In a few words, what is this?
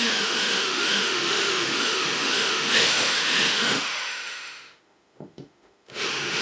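electric drill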